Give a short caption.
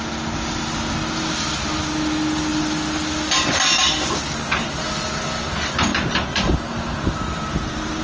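Kobelco SK170LC-10 hydraulic excavator working a ditch: steady engine and hydraulic hum that shifts in pitch as the boom and bucket move.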